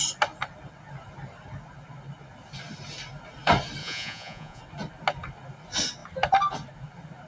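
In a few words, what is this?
room noise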